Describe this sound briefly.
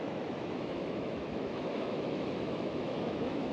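Steady rush of breaking surf washing up the beach, mixed with wind.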